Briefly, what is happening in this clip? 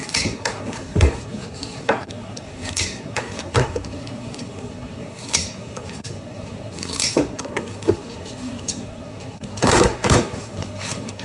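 Kitchen shears snipping the tips off artichoke leaves.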